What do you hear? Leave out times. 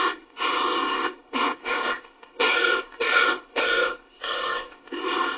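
A tune played by blowing into a small handheld wind instrument.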